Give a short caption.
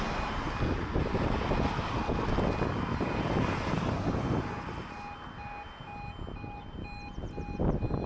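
Level-crossing warning alarm beeping in rapid repeating pulses as the crossing sequence starts.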